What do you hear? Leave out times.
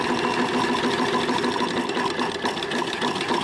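Small vertical steam engine running steadily at speed, a rapid, even mechanical clatter of its strokes and exhaust beats.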